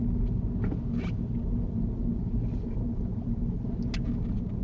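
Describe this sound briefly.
Car engine and road rumble heard from inside the cabin, easing off gradually as the car slows.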